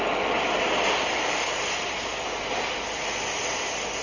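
Gas torch flame hissing steadily as it heats an iron bar from orange to yellow heat.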